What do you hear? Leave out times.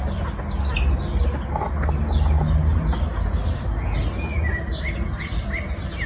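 Farmyard chickens clucking, with short chirping calls in scattered clusters, over a low steady rumble.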